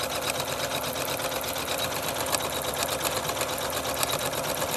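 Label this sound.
embroidery machine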